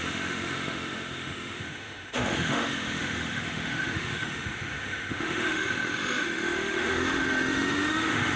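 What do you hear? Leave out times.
Dirt bike engine running under way, its note climbing several times as it accelerates through the gears, with the clatter of the bike over rough ground and a few sharp knocks from bumps.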